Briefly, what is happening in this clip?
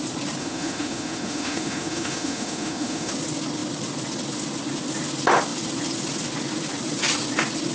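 Food sizzling steadily in a frying pan, with scattered clinks of dishes and utensils.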